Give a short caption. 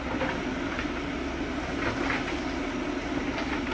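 JCB backhoe loader's diesel engine running steadily under load.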